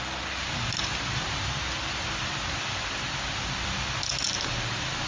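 Wooden colored pencils clicking against each other and tapping on a hard surface as they are set down and arranged: a single click about half a second in, a quick run of clicks past the middle, and one more near the end.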